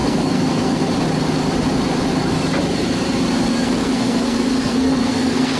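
2002 Hanwha SL-20HP Swiss-type CNC lathe running under power: a steady machine hum with a thin high whine above it.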